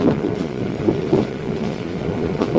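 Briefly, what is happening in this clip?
Scattered light clicks and knocks of handling over a steady low hum.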